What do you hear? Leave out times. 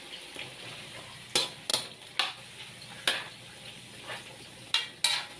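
Chicken pieces sizzling in a wok while a metal spatula stirs them, clanking and scraping against the pan.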